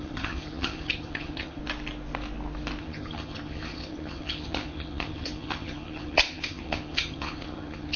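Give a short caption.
Close-miked eating sounds: crackling bites into the coated shell of sprinkle-covered ice cream bars, with chewing and wet mouth clicks, over a steady low hum.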